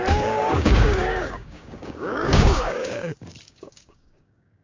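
Men yelling and screaming in a fight, over heavy thuds and crashes of blows. The din drops away about three and a half seconds in.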